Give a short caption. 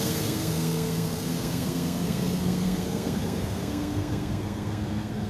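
A train running along the track.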